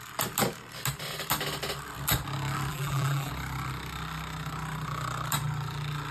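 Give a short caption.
Two Beyblade Burst spinning tops whirring in a plastic battle stadium, with rapid plastic clacks as they collide.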